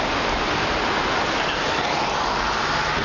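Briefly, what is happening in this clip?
Steady road and traffic noise heard from inside a moving car, an even rush with no sudden events.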